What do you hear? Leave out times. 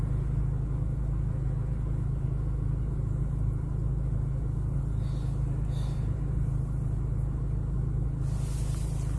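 Steady low rumble of a running car heard from inside its cabin.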